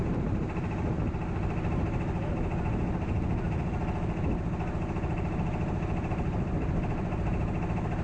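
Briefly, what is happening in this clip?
Engine of a motorised wooden boat running steadily under way, a loud, constant drone with no change in pitch.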